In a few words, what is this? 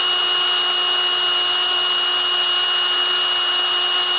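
power tool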